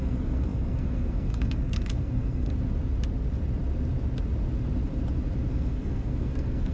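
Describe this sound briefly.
Steady low rumble of a car driving on a wet road, heard from inside the cabin: engine and tyre noise.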